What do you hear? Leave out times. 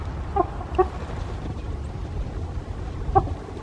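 Bird calls: a few short single calls early.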